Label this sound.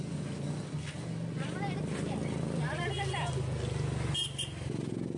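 motorcycle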